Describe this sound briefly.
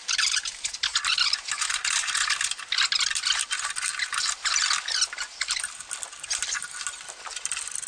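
Rapid clicking of a socket ratchet undoing the belt-guard and retainer bolts on a steel mower deck, with small metal parts rattling. It comes in repeated bursts with short pauses.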